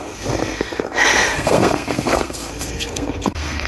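Footsteps crunching in snow, a couple of soft crunching stretches, followed by a few sharp clicks near the end.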